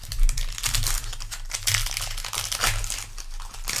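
The foil wrapper of a Magic: The Gathering play booster pack is crinkled and torn open by hand. Irregular crackles run throughout, with louder bursts as it rips.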